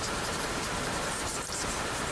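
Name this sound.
stylus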